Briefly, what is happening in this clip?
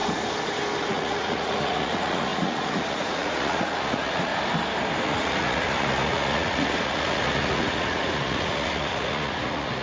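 TransPennine Express Class 185 diesel multiple unit running past with a steady diesel engine note.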